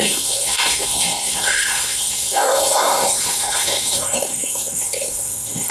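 Small drops of besan batter deep-frying in hot oil in a kadhai, with a steady sizzle. A metal slotted spoon clicks against the pan about half a second in and twice near the end.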